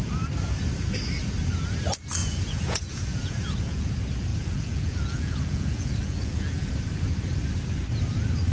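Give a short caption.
Outdoor ambience on a golf driving range.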